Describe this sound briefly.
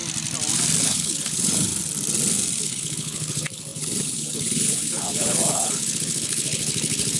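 Valach 60 four-stroke engine of a large-scale radio-controlled Fokker D.VII biplane running steadily on the ground with an even firing beat.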